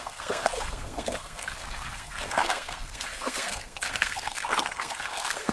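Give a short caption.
Hands digging in wet mud and shallow muddy water, giving irregular squelches, wet slaps and small splashes throughout.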